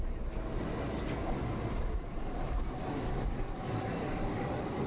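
On-board running sound of a JR East E231 series 500 Yamanote Line electric train, heard inside the car: a steady low rumble with a faint whine that edges up in pitch.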